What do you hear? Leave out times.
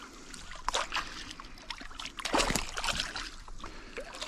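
Hooked smallmouth bass splashing at the water's surface beside a kayak as it is reeled in, in several separate bursts of splashing.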